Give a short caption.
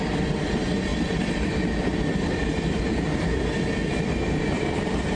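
Freight train's covered hopper cars rolling past close by: a loud, steady rumble of steel wheels on rail, with faint thin high squealing tones above it.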